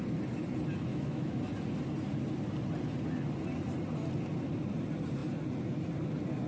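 Steady low rumble of engine and airflow noise inside the cabin of a Boeing 767 during its approach to landing.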